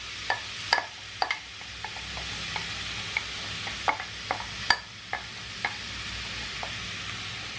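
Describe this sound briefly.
Marinated chicken pieces sizzling steadily in a hot, oil-free non-stick wok.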